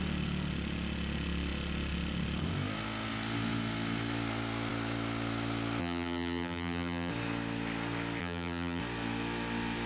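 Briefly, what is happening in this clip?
Tiny four-cycle overhead-valve Briggs & Stratton engine on an edger, pull-started: a yank of the recoil cord.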